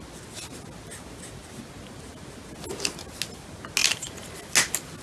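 Alcohol marker tip rubbing faintly on cardstock, then a string of short, sharp plastic clicks and taps as the marker is capped and put down, the loudest click a little under four and a half seconds in.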